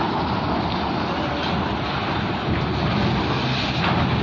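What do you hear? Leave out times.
Heavy truck pulling a lowbed trailer loaded with a rough-terrain crane up a steel ferry ramp: the engine rumbles steadily under load while the trailer's rows of tyres roll over the steel grating.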